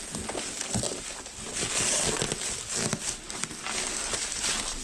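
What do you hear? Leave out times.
Plastic packing wrap being peeled and pulled off a package by hand: a long, irregular run of crinkling and crumpling.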